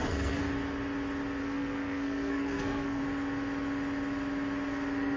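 A short knock with a low thud at the very start, then a steady machine hum of several held tones.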